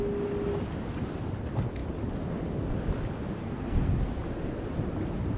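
Ocean surf washing and breaking around a kayak, with wind buffeting the microphone. A steady tone stops just under a second in.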